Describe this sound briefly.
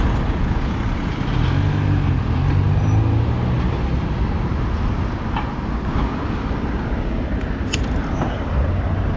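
Road traffic and wind noise heard from a moving bicycle, with the engines of passing vehicles.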